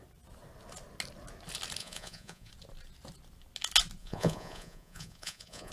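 Foil wrapper of a Panini Rookie Anthology hockey card pack faintly crinkling and tearing as it is pulled open by gloved fingers, with a few sharper crackles about four seconds in.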